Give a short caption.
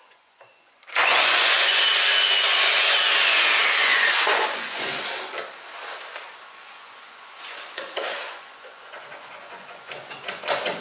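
Hand work on wood.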